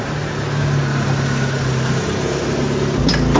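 Car engine running with a steady hum, with two sharp clicks about a third of a second apart a little over two and a half seconds in as the car door is opened, followed by a deeper low rumble.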